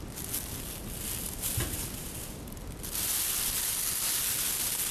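Thin plastic grocery bags rustling as produce is handled and lifted out, quiet at first, then loud from about three seconds in.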